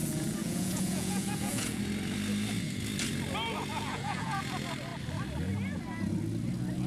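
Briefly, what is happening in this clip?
Several car engines from demolition-derby sedans revving up and down over one another, their pitch rising and falling constantly as the cars drive and ram each other. Voices can be heard under the engines.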